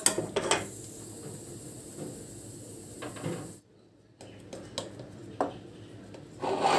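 Wooden spatula knocking and scraping against a plate while pressing and spreading a soft, thick barfi mixture flat. There are a few short knocks at the start, a brief break in the middle, and a longer scrape near the end.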